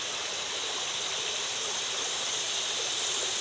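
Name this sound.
stream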